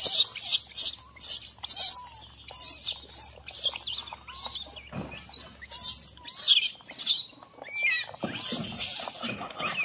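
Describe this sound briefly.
Animal calls.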